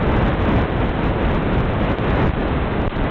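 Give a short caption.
Loud, rough rushing noise with a steady low hum on the onboard FPV camera's audio of an RC sailboat, most likely wind buffeting the microphone.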